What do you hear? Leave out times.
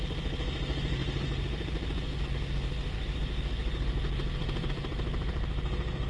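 Light helicopter's engine and rotor drone heard inside the cabin, a steady low hum held throughout.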